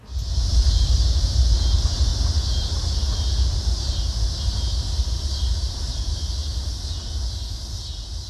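Outdoor ambience: a low rumble of wind on the microphone under a steady high-pitched drone. It begins suddenly just after the start and slowly fades out near the end.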